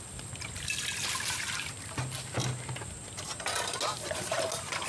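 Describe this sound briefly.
Water trickling and pouring in a metal cooking pot.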